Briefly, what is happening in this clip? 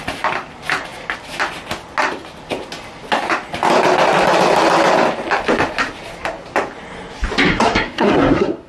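Plastic parts of a Henry vacuum cleaner knocking and clattering against each other and the bathtub as they are handled and taken apart: scattered clicks and knocks.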